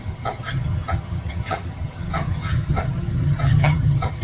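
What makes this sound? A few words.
ticking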